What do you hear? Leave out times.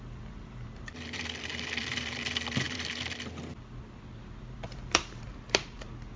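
Iced drinks being made at a café counter.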